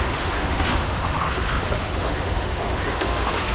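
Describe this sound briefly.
Steady rush of flowing river water, an even noise with faint scattered ticks in it.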